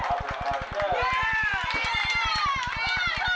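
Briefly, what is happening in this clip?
Football crowd shouting and cheering: many overlapping voices with long rising-and-falling yells, over a rapid, even low pulsing hum.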